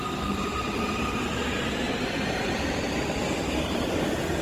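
Munich U-Bahn Type C2 (Siemens) train pulling out of the station: a steady rumble of wheels on rail with a high electric whine that fades out about a second in.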